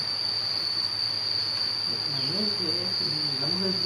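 One unbroken high-pitched insect call at a constant level, with faint low voices talking in the background partway through.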